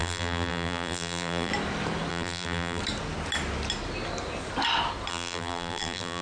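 Chopsticks clicking against ceramic rice bowls while eating: a handful of sharp clinks, the loudest about three seconds in, between soft slurping and chewing noises.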